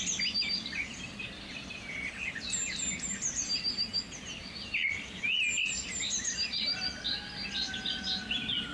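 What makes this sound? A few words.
songbird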